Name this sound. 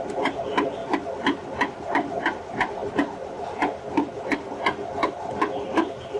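ratchet wrench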